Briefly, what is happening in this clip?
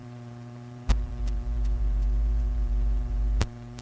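Electrical mains hum through a sound system, with a few faint ticks.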